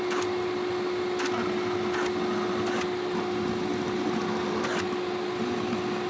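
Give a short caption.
Vacuum cleaner running steadily, drawing air through a 3D-printed blastgate.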